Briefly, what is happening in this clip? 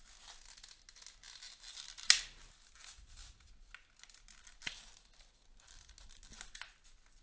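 Clear plastic blister packaging of a Pokémon card box being pried open by hand, crinkling and crackling in irregular bursts.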